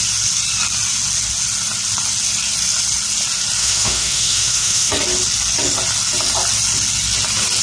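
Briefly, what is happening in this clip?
Small whole fish sizzling as they fry in oil in a nonstick pan.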